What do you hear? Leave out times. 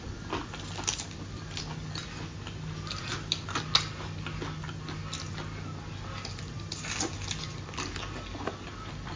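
Close-miked eating of large shrimp in soy marinade: scattered crunches of shell, wet chewing and handling clicks.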